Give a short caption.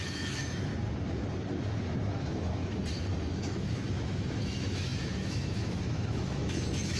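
Freight train of steel-coil cars and flatcars loaded with steel beams rolling past close by: a steady rumble of steel wheels on rail. Short high-pitched wheel squeals break out several times.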